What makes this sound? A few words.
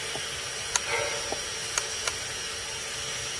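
steam locomotive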